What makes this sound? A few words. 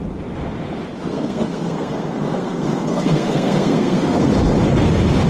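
ocean waves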